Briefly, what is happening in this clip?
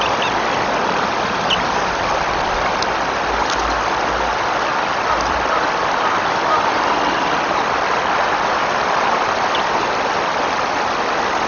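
Steady rushing outdoor background noise on a nest-cam microphone, with occasional low bumps.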